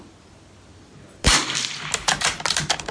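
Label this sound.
rifle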